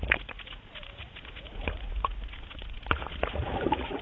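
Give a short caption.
Muffled underwater sound of German wirehaired pointers paddling past a submerged camera.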